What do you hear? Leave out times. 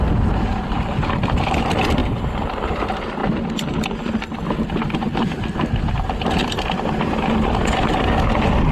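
Mountain bike riding a rough dirt and rock trail: tyres crunching over gravel, with scattered knocks and rattles, and wind rumbling on the microphone.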